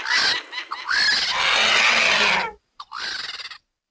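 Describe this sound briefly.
Birds calling.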